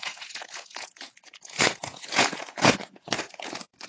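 Foil wrapper of a Bowman Draft baseball card pack being torn open and crinkled by hand: an irregular crackling, with a few louder crinkles about two and three seconds in.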